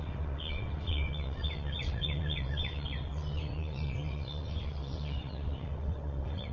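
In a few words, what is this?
bird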